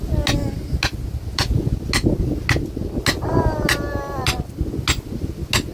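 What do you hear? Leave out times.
Steady hammering.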